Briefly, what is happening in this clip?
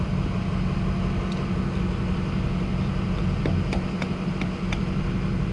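Die grinder with a flap wheel running steadily against the mouth of a hydraulic cylinder barrel, grinding off rust so the piston will come out more easily.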